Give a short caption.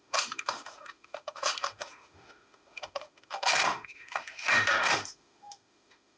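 Cardboard toy box being handled and worked open: irregular scrapes, taps and rustles with a few sharp clicks.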